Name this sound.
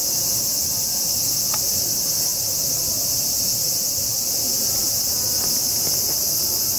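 insects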